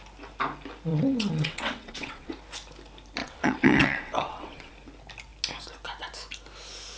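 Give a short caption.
Close-miked mouth sounds of people eating chicken feet with their fingers: wet sucking, lip-smacking and chewing, full of short clicks.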